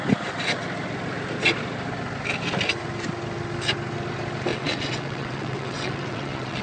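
Tractor engine running steadily while pulling a cabbage transplanter through the field, with occasional light clicks.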